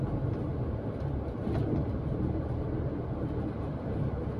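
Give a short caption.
Steady running noise inside the upper deck of a double-decker bus driving on a wet road: engine, tyre noise and body rattle, with a few short knocks.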